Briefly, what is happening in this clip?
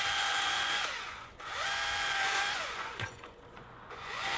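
Husqvarna T535i battery chainsaw cutting small branches in about six short bursts. Each run is a steady electric whine that spins up, holds while cutting, and falls away as the trigger is released.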